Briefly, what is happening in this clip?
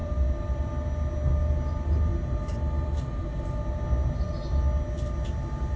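Inside a locomotive cab as the loco rolls slowly along the track: a steady low rumble with a constant hum of several whining tones. A few sharp clicks or knocks come through.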